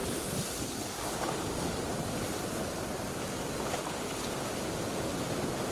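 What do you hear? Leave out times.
Sea surf washing onto a shore, a steady rush of water with a few splashes of feet wading through the shallows.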